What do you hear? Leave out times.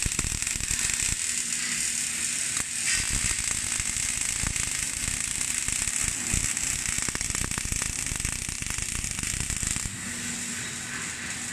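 Robotic arc welding of steel scaffolding planks: the welding arcs crackle and sizzle steadily over a steady hum.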